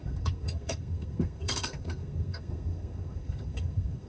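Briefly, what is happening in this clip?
Scattered light clicks and a few short scrapes as fingers and a thin tool work at the hinge of an aluminium monitor stand, over a low steady hum.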